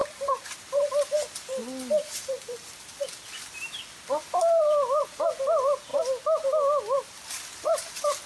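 Honeybees buzzing as they fly close around the microphone, stirred up by smoke at their nest. The pitch of each bee slides up and down as it passes, busiest around the middle.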